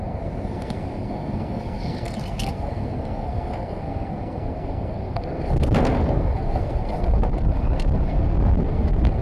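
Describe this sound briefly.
Wind buffeting the microphone high on a skyscraper roof edge.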